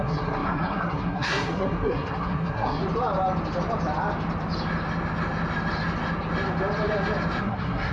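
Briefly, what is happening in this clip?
Sharp metal clanks and knocks as steel pry bars lever a heavy sandblasting machine along the ground.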